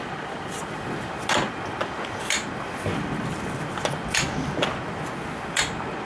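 Four sharp metallic clicks and a few softer knocks of hand tools being fitted onto a chainsaw's clutch, spaced about a second apart.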